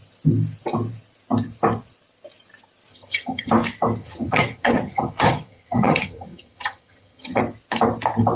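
A spatula scraping and stirring thick, half-melted grated chocolate compound in a glass bowl, heard as faint, repeated short strokes at about two a second. The strokes pause for about a second near the middle.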